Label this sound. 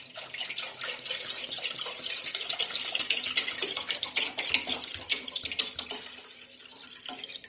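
water pouring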